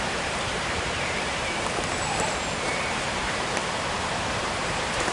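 Steady outdoor background hiss with a few faint, short high chirps from small birds.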